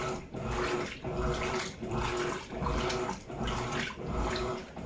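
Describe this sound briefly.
Electrolux LED17 top-load washing machine agitating a heavy king-size polyester blanket in sudsy water on its heavy wash cycle.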